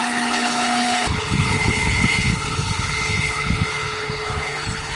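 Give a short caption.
Small electric motors spinning the air propellers of a homemade three-motor RC airboat, a steady whine of several tones.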